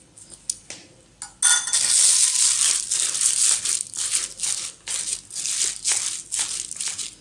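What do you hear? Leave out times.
A spoon stirring and scraping through mashed potato and flour in a plastic bowl.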